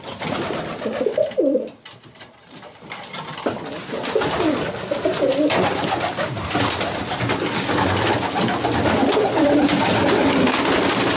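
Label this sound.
pigeon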